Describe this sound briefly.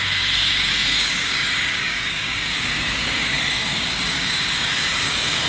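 Gulfstream business jet's two rear-mounted turbofan engines running at taxi power: a steady high whine over a rush of jet noise.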